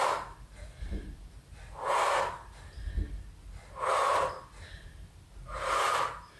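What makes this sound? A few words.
breathing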